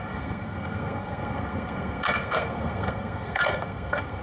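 Sharp metal clicks of a wrench working an axle nut: a few scattered clicks, two around the middle and a quick pair later.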